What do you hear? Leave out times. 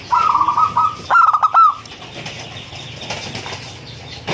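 Zebra dove (perkutut) singing: repeated phrases of staccato cooing notes, some opening with a quick rolled run, with short pauses between them.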